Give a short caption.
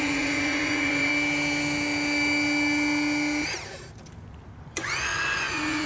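Electric-hydraulic power unit driving a two-cylinder cable puller for trenchless pipe replacement, running in repeated strokes. Each stroke starts with a rising whine that settles into a steady high-pitched whine.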